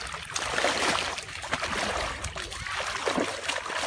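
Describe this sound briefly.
Legs wading through shallow stream water, splashing and sloshing unevenly as the water is pushed aside with each stride.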